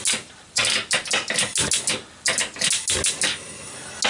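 Food frying in a covered frying pan on a gas burner, crackling and popping in quick, irregular clusters of clicks.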